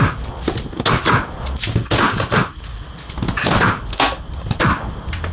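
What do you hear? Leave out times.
Impact wrench hammering in a string of short bursts as it spins out bolts on a car's underbody.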